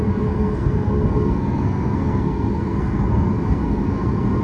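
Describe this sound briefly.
Steady cabin noise inside a Boeing 737 MAX taxiing, its CFM LEAP-1B engines running at low power: an even hum with several held tones over a low rumble.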